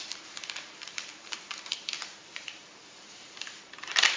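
Thin plastic sachet of gelatin powder crinkling and ticking as it is squeezed and shaken out over a plastic tub. It gives faint scattered ticks at first, then a quick run of sharp crackles about three and a half seconds in.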